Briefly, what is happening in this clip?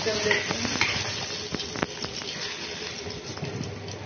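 Chopped garlic, green chilies and curry leaves sizzling in a little oil in a kadai, while a steel ladle stirs them, scraping and knocking against the pan now and then.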